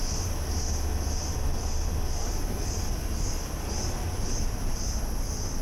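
Insects chirring in a high, pulsing drone that swells about twice a second, over a steady low rumble.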